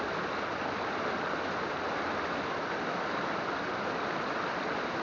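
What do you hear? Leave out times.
Mountain river flowing, a steady rush of water without a break.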